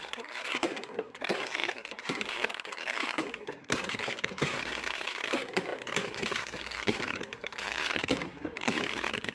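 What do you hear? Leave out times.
Category 2 consumer module fireworks firing without pause: a dense run of launch thumps and aerial bursts under continuous crackling.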